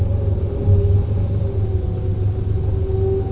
Hotel International, Zagreb
draught in the corridor 9thfloor and the sound from the open window